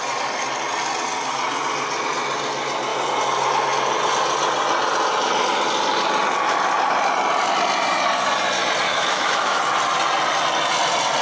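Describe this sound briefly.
Class 37 diesel locomotive sound from an ESU LokSound hi-fi DCC sound decoder, played through a model locomotive's small speaker as it runs: a simulated English Electric diesel engine working under power.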